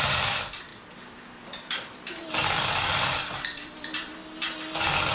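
Power wrench run in three bursts of about a second each, backing out the bolts on a 1939 Ford transmission's top cover.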